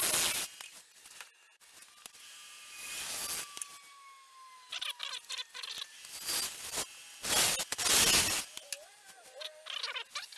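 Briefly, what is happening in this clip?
Bowl gouge cutting a spinning sugar pine blank on a wood lathe.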